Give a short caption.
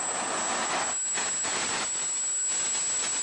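Homemade 200-pound-thrust turbojet engine running steadily at high power: a loud roar with a high, steady turbine whine.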